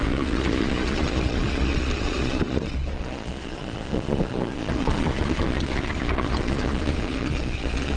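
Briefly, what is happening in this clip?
Mountain bike riding down a dirt trail, recorded on a GoPro: wind buffeting the microphone over the steady rush of the tyres, with a few brief dips.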